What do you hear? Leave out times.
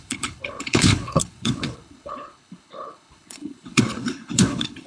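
Plastic keycaps being pulled off an old Logitech PS2 Internet keyboard by hand. Each one comes off with a sharp click, at irregular intervals, with fainter clicks of plastic in between.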